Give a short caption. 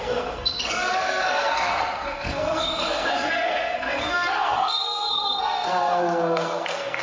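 A basketball bouncing on a hardwood gym floor during play, with players' voices and calls throughout. It echoes in a large indoor hall.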